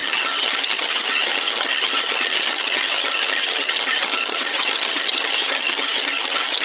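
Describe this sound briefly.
Steam-hauled passenger train running along the line, heard from an open carriage window behind LMS Black Five 4-6-0 No. 45428: a steady rush of wheels on rail and wind, with an even, repeating beat.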